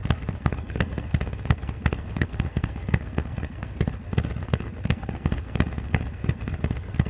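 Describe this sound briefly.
Harley-Davidson Forty-Eight's air-cooled 1200 cc V-twin running steadily through a Vance & Hines aftermarket exhaust while riding: a rapid, even stream of exhaust pulses.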